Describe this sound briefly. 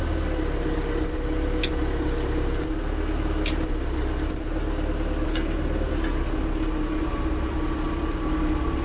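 Branson compact tractor's diesel engine running steadily under load as its front-loader grapple lifts and carries a stump, with a steady whine over a low rumble and a few light knocks.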